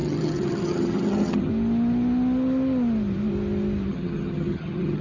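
Motorcycle engine pulling under throttle, its pitch rising steadily, then dropping about two and a half seconds in and holding steady at cruising revs.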